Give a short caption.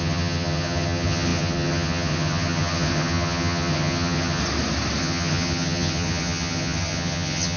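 Steady outdoor rushing noise with a faint low hum underneath.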